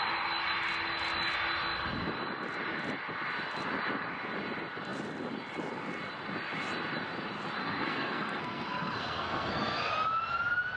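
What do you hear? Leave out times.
Airbus A330's jet engines whining at low power.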